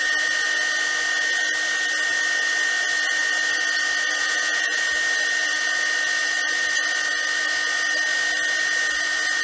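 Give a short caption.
KAIWEETS KEH01 mini heat gun running steadily on its low setting: the fan blowing hot air with an even rush and a steady high-pitched whine.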